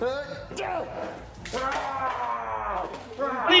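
A cup of water thrown into a face, heard as one sharp slap-like splash about one and a half seconds in, among laughter and a long drawn-out vocal cry.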